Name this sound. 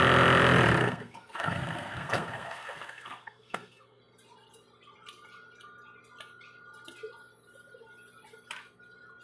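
sewing machine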